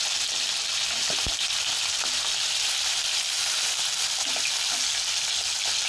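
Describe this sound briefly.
Diced onion and other aromatics sizzling in hot oil in a black pan while being stirred, with a few sharp knocks of the utensil against the pan.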